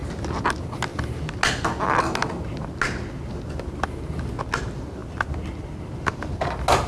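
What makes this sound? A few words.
clicks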